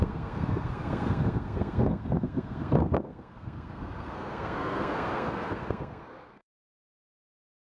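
Wind buffeting a phone microphone in gusts, with a couple of sharp knocks about two and a half seconds in. It is followed by a smoother rushing noise that swells and then fades, and the sound cuts off abruptly about a second before the end.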